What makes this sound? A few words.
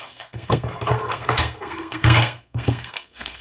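plastic bag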